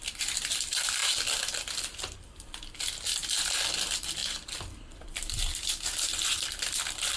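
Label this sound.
card pack wrapper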